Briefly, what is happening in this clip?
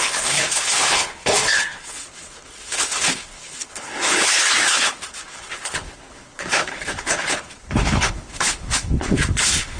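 Rustling and handling sounds as a large cotton cloth is spread on the floor and dry lavash flatbread and household items are set out on it: a run of uneven swishes, crinkles and soft knocks.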